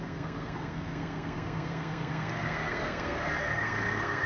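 A motor vehicle's engine running with a steady low hum. A thin high tone comes in about three seconds in.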